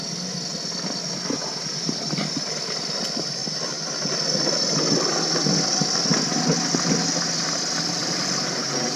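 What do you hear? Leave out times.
Chevrolet Niva's four-cylinder engine running as the SUV drives along a flooded forest track, growing steadily louder as it approaches.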